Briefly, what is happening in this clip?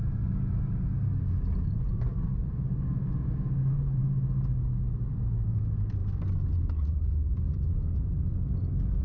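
Vehicle driving a track lap, heard from on board: steady engine and road noise, its pitch rising and falling a little.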